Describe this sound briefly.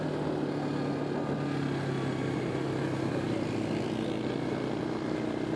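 ATV (quad bike) engine running steadily at a near-constant pitch.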